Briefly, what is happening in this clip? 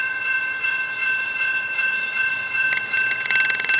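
Amtrak P42DC diesel locomotive's multi-chime air horn sounding the grade-crossing warning: two long blasts, a short one and a final long one.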